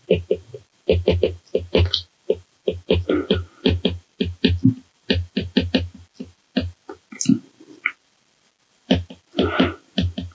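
Stylus tapping and clicking on an iPad's glass screen during handwriting: a quick, irregular run of short taps with a pause of about a second a little before the end.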